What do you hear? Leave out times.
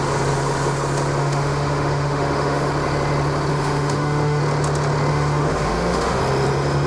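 Dennis Trident double-decker bus's diesel engine heard from inside the bus, running steadily. Its note steps up and down several times as the bus moves along.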